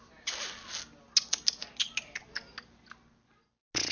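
A short breathy rush of noise, then a quick, irregular run of about a dozen sharp clicks lasting under two seconds, from computer keyboard and mouse use at the desk.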